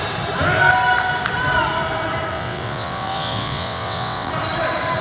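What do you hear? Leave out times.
Basketball game sounds on a hardwood gym floor: a ball bouncing, short sneaker squeaks and background voices.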